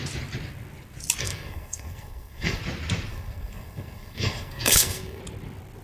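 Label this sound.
air rifle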